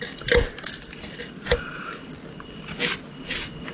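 A few short, light knocks and clicks from handling around a removed engine cylinder head, the loudest about half a second in.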